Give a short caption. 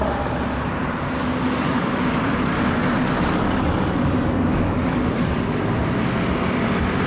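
City street traffic.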